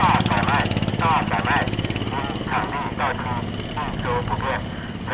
Selling china in Shangri-La, China - Selling china
Consumer advertising on a porcelain sales booth in Shangri-La, 香格里拉县, Xiānggélǐlā xiàn, 27° 50′ N, 99° 36′ O